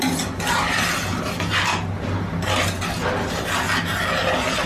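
Steel spoon stirring a thick coconut-paste curry in a stainless steel pressure cooker pan, scraping along the metal and clinking against the sides several times.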